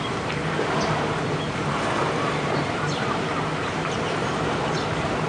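Harbour-side ambience: a steady low engine hum under an even wash of noise, with faint short bird calls now and then.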